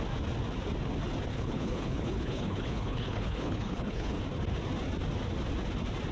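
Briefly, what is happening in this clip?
Steady wind rush over the microphone of a BMW R nineT motorcycle riding at freeway speed, with engine and road noise mixed in beneath it.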